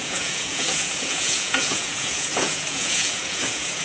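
Chopped onions sizzling in a little oil in a non-stick pan over high heat while a wooden spatula stirs them, with a few light scrapes of the spatula against the pan.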